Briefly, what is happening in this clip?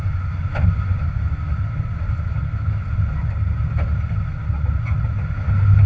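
Jeep Wrangler TJ engine running low and steady while crawling over rocks, with a thin steady whine above the rumble and a few scattered knocks from the rocks.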